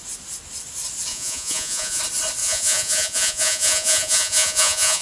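A make-up brush loaded with ink scrubbing in circles on watercolour paper. It makes faint, quick, rhythmic scratchy strokes that grow louder after about a second.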